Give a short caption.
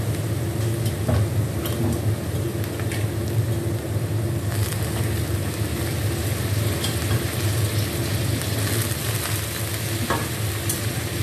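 Goat meat and browned onions frying in hot oil in a metal karahi, sizzling steadily, stirred with a slotted metal spatula that scrapes and knocks against the pan a few times.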